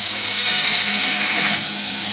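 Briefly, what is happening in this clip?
Belt grinder running with a 440C steel knife blade held against the abrasive belt: a steady grinding hiss that grows louder several times as the blade is pressed on, over a low motor hum.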